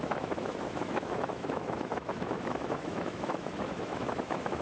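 Wind buffeting the microphone aboard a motorboat running fast across a lake, a steady rush of wind and water noise full of short gusty thumps.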